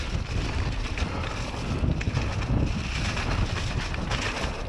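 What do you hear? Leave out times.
Mountain bike descending a rough, muddy trail at speed: tyres rolling over dirt and roots, the bike knocking and rattling over frequent bumps, and steady wind buffeting on the action camera's microphone.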